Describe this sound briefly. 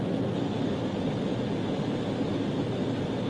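Jet engines of a large aircraft heard from its cockpit, spooling up to takeoff power for the takeoff roll.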